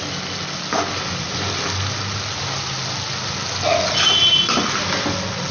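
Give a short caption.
A steel ladle stirs cooked val bean curry in a steel kadhai, with a soft steady sizzle from the pan on the heat.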